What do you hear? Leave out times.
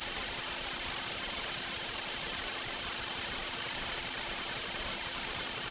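Pure sine-wave test tone at 11377 Hz, a single steady high-pitched whistle at constant loudness, played for testing or cleaning speakers.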